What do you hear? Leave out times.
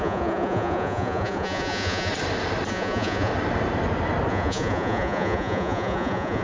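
Union Pacific GE AC44CW diesel-electric locomotive running hard to restart a stalled heavy freight train on a grade.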